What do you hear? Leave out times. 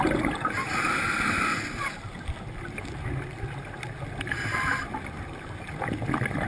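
Scuba diver breathing through a regulator underwater: short hissing inhalations alternate with longer stretches of exhaled bubbles gurgling, several breath cycles in a row.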